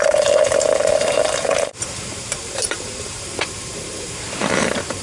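Liquid being poured into a cup, a steady splashing pour that cuts off abruptly about two seconds in. After it come two light clicks and a soft rustle.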